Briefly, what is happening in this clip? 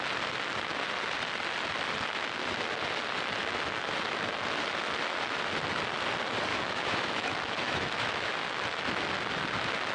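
Heavy downpour: rain falling hard and steadily, a dense, even hiss.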